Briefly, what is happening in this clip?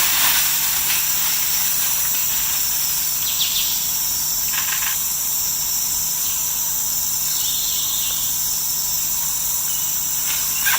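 Tropical rainforest ambience: a steady chorus of insects with a pulsing high trill, scattered short bird chirps, and a few sharp clicks.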